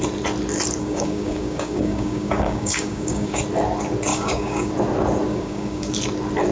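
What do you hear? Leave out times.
A person eating chewy noodles with a fork: quiet chewing and slurping, with small wet mouth clicks scattered through. A faint steady hum runs underneath.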